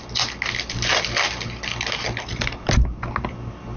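Rustling and crinkling from trading cards and their pack wrapper being handled, in a few short bursts, with one sharp tap about two and a half seconds in.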